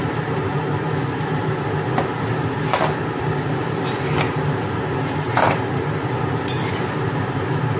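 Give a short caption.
A metal fork and a spatula clink and scrape against a nonstick pot while stir-frying pancit canton noodles.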